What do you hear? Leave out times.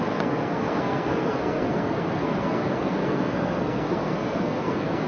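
Ocean surf breaking on a sand beach.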